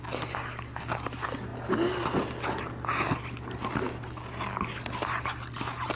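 French bulldog chewing a knobbly rubber chew toy, with irregular clicks of teeth working the rubber.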